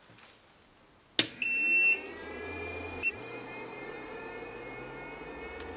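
TwoTrees Sapphire Plus 3D printer powering up to load new firmware. About a second in there is a sharp click, then the printer's buzzer gives a loud high beep for about half a second and a short second beep. Its cooling fans then spin up, rising in pitch into a steady whine and hum.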